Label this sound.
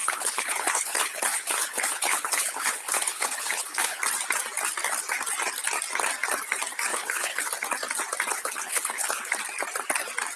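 applause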